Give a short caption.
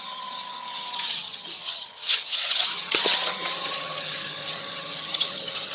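A motor runs steadily while a log is dragged across a leaf-covered slope.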